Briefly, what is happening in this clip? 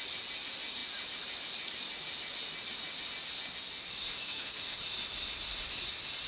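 Steady high-pitched insect chorus, stepping louder and quieter a few times.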